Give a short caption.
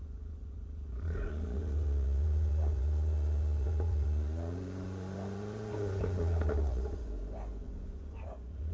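A 2005 PT Cruiser GT's turbocharged 2.4-litre four-cylinder engine through its stock exhaust, idling steadily.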